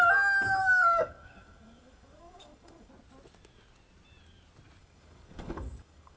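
A rooster crowing: one long, steady call that cuts off about a second in, followed by faint clucking from hens in the coop.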